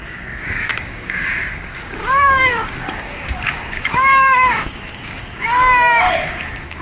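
Domestic cat meowing: three drawn-out meows about a second and a half apart, each rising then falling in pitch, with a fourth beginning near the end.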